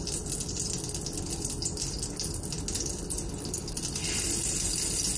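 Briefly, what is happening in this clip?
Butter melting in hot olive oil in a frying pan: a faint sizzle that grows steadily louder as the pan heats.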